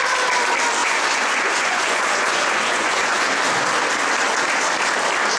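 Audience applauding steadily, starting just as a prize is announced.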